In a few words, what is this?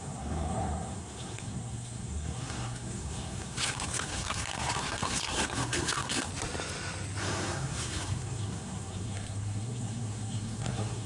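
pliers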